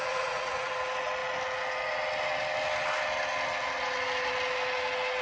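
A steady mechanical hum with a whine, holding one pitch, over a faint hiss.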